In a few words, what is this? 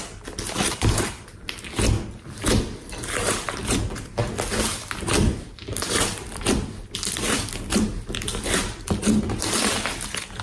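slime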